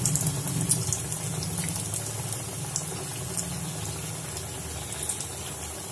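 Breaded potato tikkis deep-frying in hot mustard oil in a pan: a steady sizzle and bubbling with scattered small crackles, slowly getting quieter. The patties are frying on their second side.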